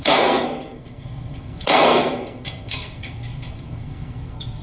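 .22 Walther GSP target pistol shots: two loud cracks about a second and a half apart, each ringing out in the range, followed by several faint ticks.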